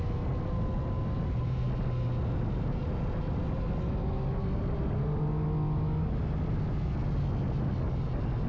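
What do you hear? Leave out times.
Yamaha MT-09 SP's inline-three engine running under way.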